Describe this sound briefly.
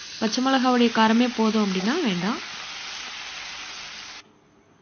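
Potato masala sizzling in a non-stick kadai while being stirred with a wooden spatula, a steady hiss of frying.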